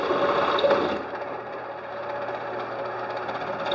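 Delta Rockwell 15-120 ram-type radial drill press running on its one-horsepower motor while a self-centering chamfering tool cuts the edge of a hole in a wheel spacer. The sound is louder for about the first second, then settles to the steady run of the machine.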